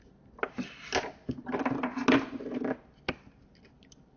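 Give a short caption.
Scissors snipping and hands working insulating tape on a laptop motherboard: a few faint clicks.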